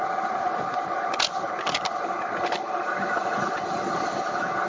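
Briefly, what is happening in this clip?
2018 Triumph Tiger 800 XRt's three-cylinder engine running at a steady cruise, with no change in pitch.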